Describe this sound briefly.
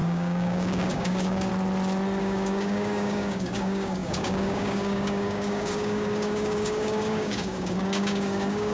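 Rally car engine running hard, heard from inside the cabin, its pitch held nearly steady and creeping slowly upward.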